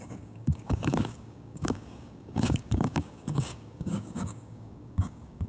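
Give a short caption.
Handwriting on a touchscreen: irregular taps and short scratchy strokes of the tip against the glass as letters are drawn, coming in clusters with short pauses between words.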